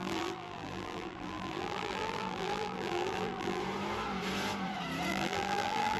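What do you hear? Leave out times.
Chevrolet pickup truck doing donuts on wet pavement.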